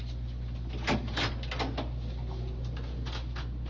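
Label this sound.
door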